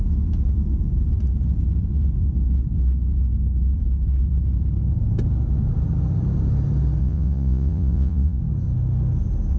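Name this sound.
car engine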